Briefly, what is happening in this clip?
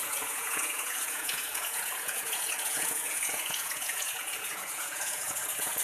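Muddy floodwater rushing fast through a street, a steady gushing of water.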